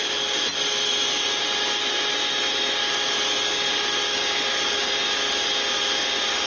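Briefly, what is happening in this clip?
Electric hand mixer running steadily at medium speed.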